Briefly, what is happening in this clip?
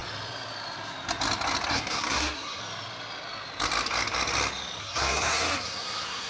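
International 1455XL tractor's turbo diesel engine running and being revved in four short bursts, with a high turbo whistle winding down between them.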